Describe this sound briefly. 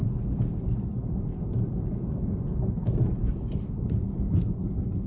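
Car interior road and engine rumble while driving.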